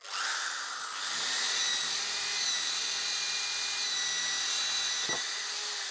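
Hyundai D-850 Expert corded electric drill starting up and boring a hole into a wooden plank, its motor whine high and steady at speed. Near the end the whine falls in pitch as the motor slows down.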